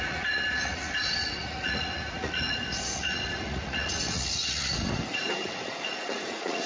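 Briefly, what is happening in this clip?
Amtrak passenger train of Amfleet coaches behind a Siemens ACS-64 electric locomotive moving slowly past. Its wheels squeal in steady high tones and click over rail joints and switches.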